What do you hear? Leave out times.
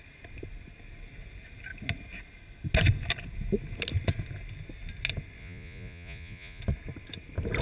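Heard underwater: a faint water hiss with scattered light ticks.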